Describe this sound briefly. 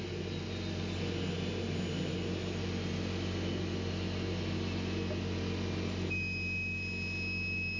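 Homemade turbojet engine with a centrifugal compressor running on gas fuel during a start attempt: a loud, steady rush of air and combustion under a high turbine whine.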